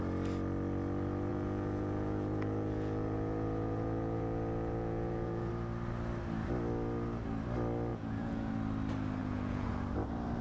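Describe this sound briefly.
Honda Pop 110i's single-cylinder four-stroke engine, air filter removed and an aftermarket exhaust fitted, running at high revs while riding.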